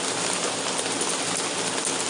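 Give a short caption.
Steady rain falling on forest foliage: a constant hiss with many single drops ticking through it.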